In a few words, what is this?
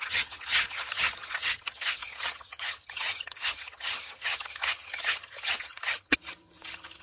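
knife scraping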